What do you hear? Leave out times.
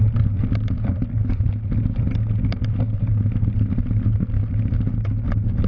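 Cyclocross bike ridden fast over bumpy grass, heard from a camera mounted on the bike: a loud, steady rumble of tyre and frame vibration and wind, with scattered clicks and rattles from the bike.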